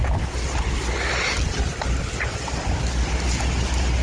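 Wind rumbling on the microphone, with a few faint ticks and rustles.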